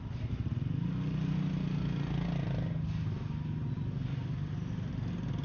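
Small motorcycle engine running close by, getting louder about half a second in and then holding steady.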